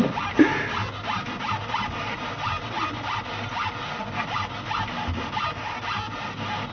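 Delta parallel robot drawing with a marker on paper: short, quick rasping strokes from its motors and pen, several a second, over a faint steady low hum.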